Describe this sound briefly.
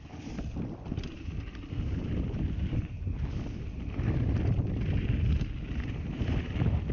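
Wind buffeting the microphone of a camera on a mountain bike riding downhill, with the rumble of the tyres and a few knocks from the bike.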